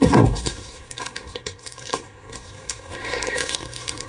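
A sharp knock just after the start, then light clicks and crinkling rustle of plastic packaging and game components being handled, which swells about three seconds in.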